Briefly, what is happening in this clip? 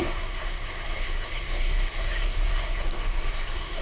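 Underwater ambience picked up by a GoPro inside its waterproof housing: a steady, muffled low rumble, with about a dozen sharp clicks and short low knocks scattered at irregular intervals.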